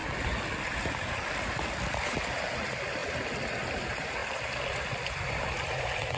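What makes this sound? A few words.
stream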